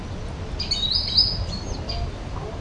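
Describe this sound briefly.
Marsh harrier calling.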